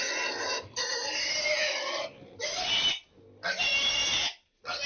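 A piglet squealing in distress as it is caught and held up by hand: four or five long, loud, high squeals with short breaks between them.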